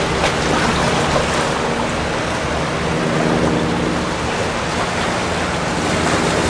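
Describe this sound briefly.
Motorboat engines running, their hum shifting in pitch now and then, over the rush of waves and wind noise on the microphone.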